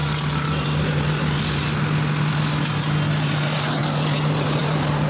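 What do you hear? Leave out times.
Steady machine hum with a hiss, unchanging throughout.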